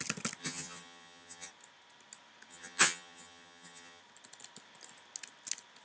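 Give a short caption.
Typing on a computer keyboard: irregular keystrokes.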